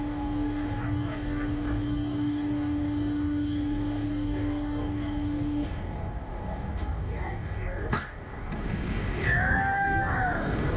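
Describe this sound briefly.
A reverse-bungee slingshot ride launching.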